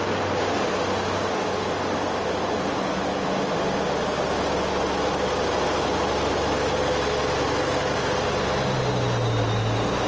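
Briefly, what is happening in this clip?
JR Central HC85 series hybrid diesel train pulling slowly past along the platform, its engine running under a steady, loud rumble of wheels and running gear.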